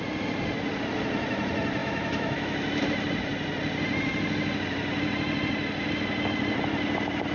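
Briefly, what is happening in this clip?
Suzuki V-Strom adventure motorcycle underway, its engine running steadily with its pitch drifting gently up and down.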